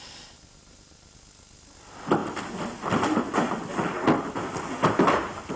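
Scuffling and rapid, irregular knocks of two men sparring and grappling on a mat: feet shuffling, and hands and bodies slapping and bumping. It starts about two seconds in after a quiet stretch, with a sharp thud shortly before the end.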